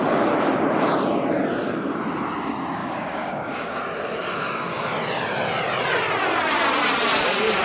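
Turbine-powered radio-controlled model BAE Hawk jet flying overhead. The turbine's rushing noise holds steady, with a sweeping shift in tone as the jet passes.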